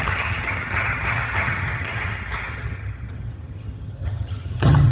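Applause in a table tennis hall after a point, fading away over the first three seconds. Near the end, a single sharp, loud knock as the next serve is played.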